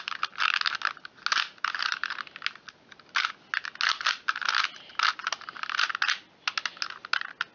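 2x2 Rubik's cube being turned quickly by hand through a move sequence: a fast, irregular run of plastic clicks and clacks as the layers snap round, stopping near the end.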